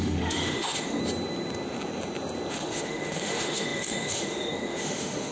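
Styrofoam box with packing tape being pried open along its slit seam: scraping and crackling, loudest in the first second, then a few faint handling clicks.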